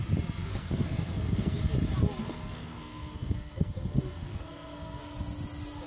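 Radio-controlled scale Alouette helicopter flying overhead, its motor and rotor giving a faint steady whine. Wind buffets the microphone in gusts and is the loudest thing heard.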